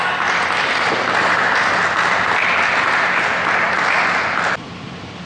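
Applause, a steady patter of clapping right after a table tennis point is won, which cuts off abruptly about five seconds in.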